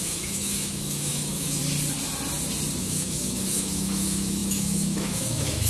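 A chalkboard being wiped clean: a dry scrubbing hiss that comes in repeated back-and-forth strokes, about two a second.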